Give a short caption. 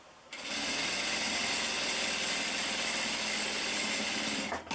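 Sewing machine stitching a seam through fabric.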